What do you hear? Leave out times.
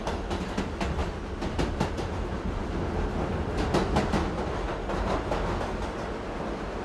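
New York City subway train running on the track, its wheels clacking over rail joints above a steady rumble.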